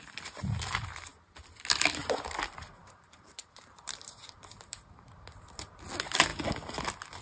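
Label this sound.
plastic sleeves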